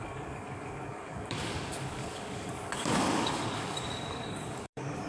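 Table tennis ball knocking sharply twice, about a second and a half apart, once about one and a half seconds in and again about three seconds in.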